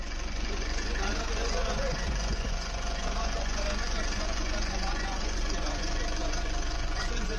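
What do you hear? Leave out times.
Tata 1109 bus's diesel engine idling steadily, running again after a replacement ECM and new starter and power relays were fitted.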